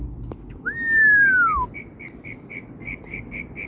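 A single clear whistle, about a second long, that rises briefly and then glides down, followed by a run of short high pips at about four a second. A brief bump sounds right at the start.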